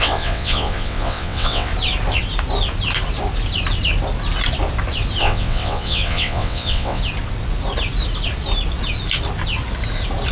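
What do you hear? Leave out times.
Chicks peeping on and on.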